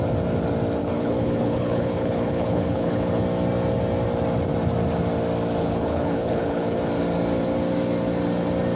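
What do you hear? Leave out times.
Boat's outboard motor running at a steady trolling speed, with a constant engine note.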